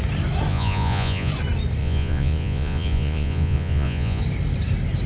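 Birds chirping over a steady low rumble, with a few quick rising and falling chirps about half a second in and short high calls in the middle.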